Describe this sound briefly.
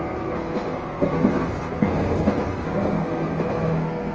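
Japanese 115-series electric train running, heard inside its motor car: steady hum and whine from the traction motors and gears, with sharp clacks as the wheels cross rail joints.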